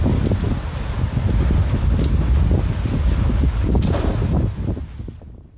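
Low, steady roar of a lava fountain at a Kilauea fissure, with wind rushing over the microphone and a few sharp crackles; it fades away about four and a half seconds in.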